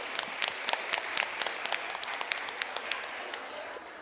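A room full of people applauding, the clapping thinning out and getting quieter toward the end.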